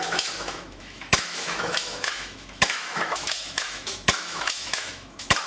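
Plastic toy airsoft shotgun firing 6mm BBs: five sharp cracks, about one every second and a half, with lighter clicks and rattles in between.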